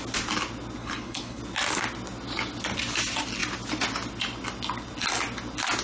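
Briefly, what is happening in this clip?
A man biting into and chewing raw whole jalapeño peppers: crisp, irregular crunches of the firm pepper flesh, close to the microphone.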